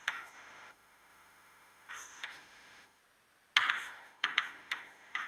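Chalk on a chalkboard while words are written: short taps and scratchy strokes in uneven bursts, busiest near the end.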